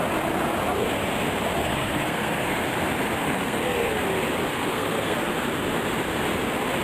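Whitewater waterfall and rapids rushing over rock, a loud, steady roar of falling water.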